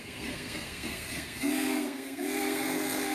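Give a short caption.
Steam engine's whistle blowing long, loud blasts, sounding a chord of several steady tones at once over the hiss of escaping steam. There are four blasts.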